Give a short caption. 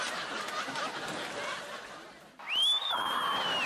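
Sitcom laugh track.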